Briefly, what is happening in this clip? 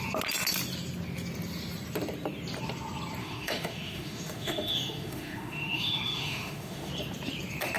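Scattered light metallic clicks and clinks of a motorcycle starter motor's armature and housing being handled by hand.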